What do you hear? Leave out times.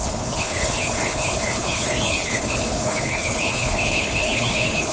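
Outdoor ambience of small birds singing in runs of short, quickly repeated chirping notes, over a faint steady hum. A few low thumps of handling noise on the phone's microphone come through.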